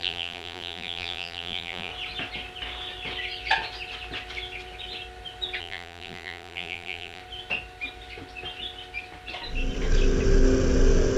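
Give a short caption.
Baby chicks peeping: many short, faint, high chirps running together.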